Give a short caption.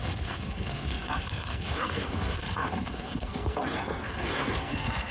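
Young coonhounds and their handler moving across a dry grass field: faint, scattered footfalls and rustling in the grass, with a few short sharp clicks.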